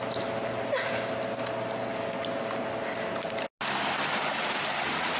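A steady hum with one short, sharp squeak falling in pitch about a second in. The sound cuts out briefly past the middle, then a steady wash of ocean surf sets in and grows a little louder.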